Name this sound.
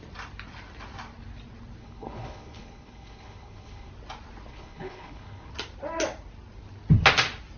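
cat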